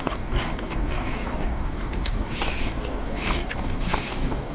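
A person chewing mouthfuls of soft chicken enchiladas, with faint scattered wet mouth clicks and smacks, after a short hummed "mm" at the start.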